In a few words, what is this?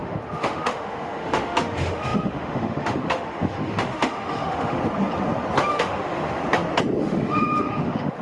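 steam train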